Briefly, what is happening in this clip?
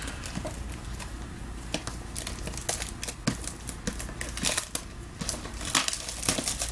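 Trading-card box and pack wrapping torn open and crinkled by hand: irregular rustling and crackling with sharp clicks.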